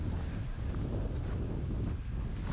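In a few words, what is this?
wind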